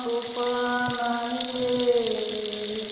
St Anna, Hamm, Germany - Analias prayer
Following the conference “Traditionally Sustainable” in Hofgeismar, a delegation of contributors from Brazil are guests of FUgE (Forum for Justice, Environment and Development) in Hamm. They meet with the “Heimatverein Heessen” for a conversation; and give a talk at FUgE Fairtrade Shop in the evening. With members of the “Heimatverein”, they visit the chapel of St. Anna. Analia A. da Silva from the Tuxa peoples performs a traditional prayer. Aderval Costa adds a prayer to Holy Mary in Latin. He writes: Anália Aparecida da Silva (Tuxá-Volk aus Pirapora am Fluss São Francisco) singt zu Beginn auf Truca und dann auf Portugiesische ein Gebet: Tupan, Gott der Indigenen, ist über all, der Hahn kündigt die Geburt des Retters für die Dorfbewohner, Kinder Jesus Christus. Anália sagt: Wir brauchen vor so vieler Ungerechtigkeit mehr Zusammenhalt. Der Rasseln, der Maracá, im Hintergrund soll dafür sorgen, dass nicht zuletzt unsere Ahnen uns hören.
28 June 2017, 11:59